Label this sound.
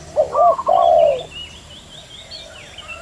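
dove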